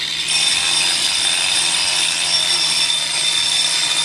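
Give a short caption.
4.5-inch angle grinder with a diamond turbo wheel grinding thinset mortar off a concrete floor, a loud steady high-pitched whine.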